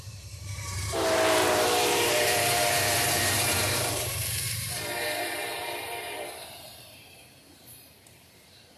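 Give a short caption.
Double-stack intermodal freight train rolling past close by, its wheels rumbling and clattering over the rails.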